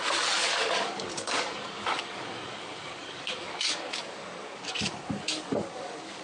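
Hand-work noises: a scraping rustle of a vinyl wrap sheet and its paper backing being worked with a utility knife, followed by scattered sharp clicks and a few dull knocks as the knife, sheet and a spray can are handled and set down on a wooden desk.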